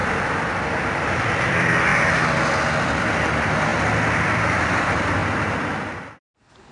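A motor vehicle running with steady road noise that cuts off abruptly about a second before the end.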